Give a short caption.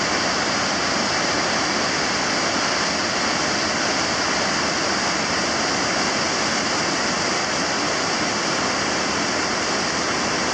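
A river in flood pouring over a weir and rushing down its ramp into churning white water: a loud, steady rush of fast, high floodwater.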